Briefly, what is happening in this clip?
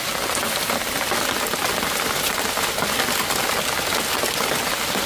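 Steady rain falling, a dense hiss made up of many separate drop ticks.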